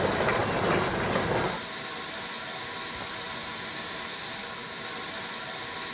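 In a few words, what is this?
steam whistle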